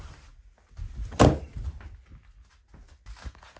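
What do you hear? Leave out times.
Close handling sounds on a tatami floor: a string of knocks and thumps with cloth rustling as a white cloth is flung about and dropped.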